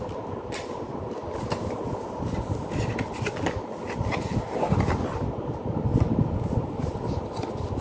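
Cardboard box and paper packaging being handled: scattered light rustles and taps, busiest around the middle, over a steady low hum.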